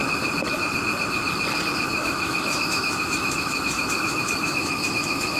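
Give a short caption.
Insects chirring in a steady, high, finely pulsing trill.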